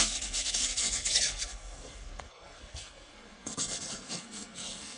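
A perforated metal pizza peel scraping. The first, louder bout lasts about two seconds as the peel slides over the brick oven floor. A second bout comes about three and a half seconds in, as the peel scrapes across a wooden table while a baked loaf is slid off it.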